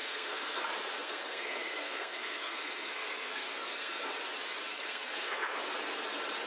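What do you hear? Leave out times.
Sawmill processing line running as squared timber beams are fed along roller conveyors through the saws: a loud, steady hiss of machinery and wood being cut, with short whines now and then and a few light knocks.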